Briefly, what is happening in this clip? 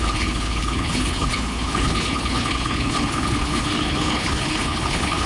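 A bus engine running as the bus drives, heard from inside the cab, a steady low rumble with a thin steady whine above it.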